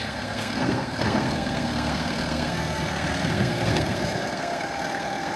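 Gehl 6640 skid-steer loader's diesel engine running steadily as the machine drives down off a trailer ramp.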